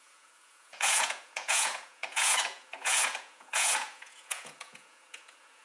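A small hand-worked mechanism ratcheting in five short rasping strokes, each about half a second long, then a few light clicks.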